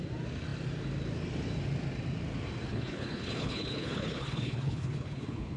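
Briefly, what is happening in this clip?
Dense city street traffic: many motor scooters and cars passing close by, a steady, continuous engine hum.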